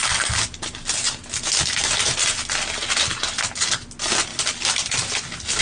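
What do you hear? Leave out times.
Silver foil wrapper of a trading-card pack crinkling and crackling as hands pull it open, in dense irregular crackles.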